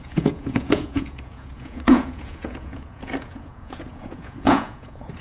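Plastic bucket lid with a cyclone separator being pressed down onto the rim of two nested plastic buckets: a few light knocks, then two sharp knocks about two and a half seconds apart as the lid seats.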